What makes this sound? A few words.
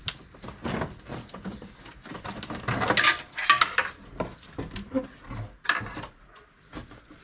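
bumper cover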